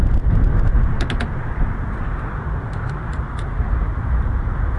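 Quest velomobile rolling along a street: steady low rumble of wind and road noise on the body-mounted microphone, with a few sharp clicks about a second in and again around three seconds in.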